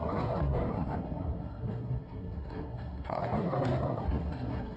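Bowling ball thudding onto a wooden lane and rolling with a low rumble, then a clatter of pins being struck about three and a half seconds in.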